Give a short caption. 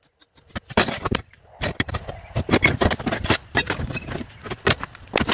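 Steel plates and hand tools clinking and knocking against a steel sheet as they are handled and positioned.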